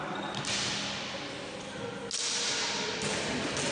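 Training sabres for heavy cavalry sword sparring, one sharp clack of blade on blade a little past halfway, the loudest sound, with lighter knocks and footwork around it. Everything echoes in the large hall.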